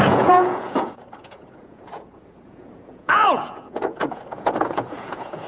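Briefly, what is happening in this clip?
A car being driven hard on a rough road, its running noise building steadily.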